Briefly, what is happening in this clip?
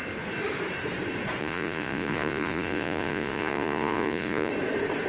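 Coal gondola cars of a freight train rolling past close by: a steady rumble and clatter of steel wheels over the rails. A faint, steady, high wheel squeal runs through it.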